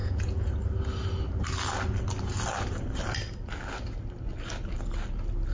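Close-up crunching and chewing of crunchy red snack sticks, with a run of sharp crunches loudest about one and a half and two and a half seconds in.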